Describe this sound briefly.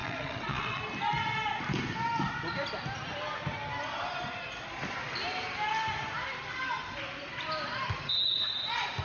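Basketball dribbling on a hardwood gym court under a steady mix of voices from players, coaches and spectators calling out, echoing in a large gym.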